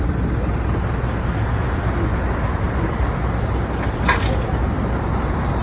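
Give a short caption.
Steady city road traffic with a bus running close by. A few short clicks.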